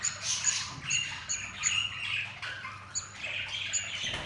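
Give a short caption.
Budgerigars chattering without a break, a busy run of quick chirps and squawks, while one budgie feeds the other beak to beak.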